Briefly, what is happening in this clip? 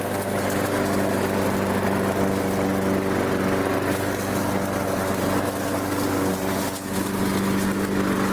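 Walk-behind lawn mower's small air-cooled single-cylinder engine running steadily at an even speed.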